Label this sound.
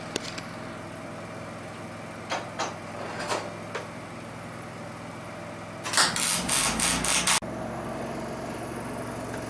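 MIG welder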